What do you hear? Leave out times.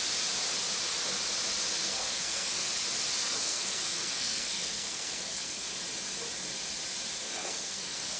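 Steam locomotive letting off steam.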